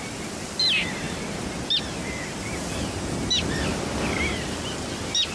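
Common terns calling: five short, sharp, high calls that slur downward in pitch, spaced a second or two apart, over a steady background hiss of wind and surf.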